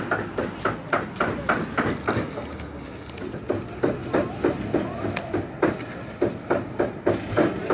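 Rapid, even knocking, about three to four strokes a second, of a knife chopping on a cutting board.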